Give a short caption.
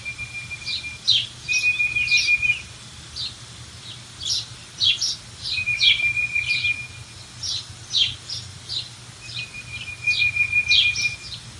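Birds singing: a busy run of short high chirps.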